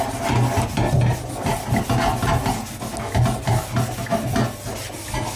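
A sponge scrubbing the bars of a stainless-steel roll-up dish rack in quick, irregular rubbing strokes.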